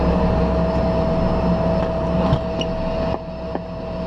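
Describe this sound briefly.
Cessna 208B Grand Caravan's PT6A turboprop engine spooling up just after light-off.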